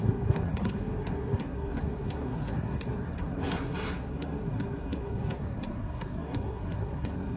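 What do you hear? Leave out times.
A car running, heard from inside the cabin as a steady low rumble.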